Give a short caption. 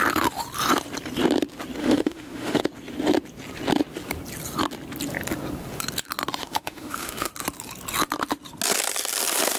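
Ice cubes being crunched and chewed in two long runs of rapid crunches.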